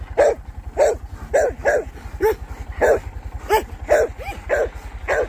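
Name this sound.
dog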